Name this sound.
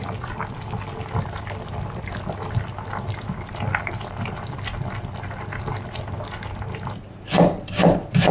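knife chopping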